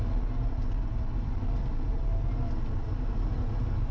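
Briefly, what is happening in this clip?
Tractor engine running steadily under load while pulling a plough.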